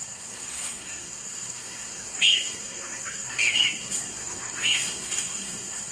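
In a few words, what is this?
birds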